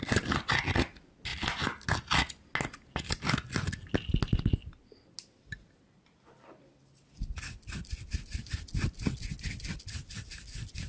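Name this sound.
eyeshadow scraping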